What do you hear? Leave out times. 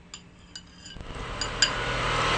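A metal spoon clinking and scraping against a ceramic bowl: a handful of separate sharp clinks.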